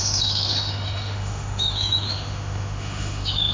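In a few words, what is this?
bird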